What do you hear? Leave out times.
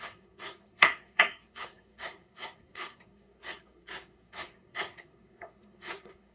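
Knife slicing lemongrass thinly on a wooden cutting board.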